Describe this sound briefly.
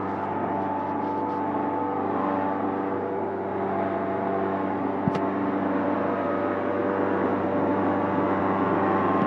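Electric porcelain tile cutting machine running, its motor and water-cooled blade giving a steady hum of several tones over a grinding noise. The sound grows gradually louder as the blade cuts into the tile at a 45-degree angle.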